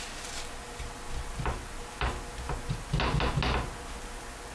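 About five sharp knocks and taps as a rolled dough round is handled on a wooden board on the stovetop. The last three come in quick succession about three seconds in.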